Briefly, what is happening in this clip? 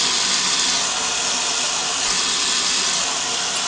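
Kitchen faucet running steadily into a stainless steel pot in the sink, filling it with water.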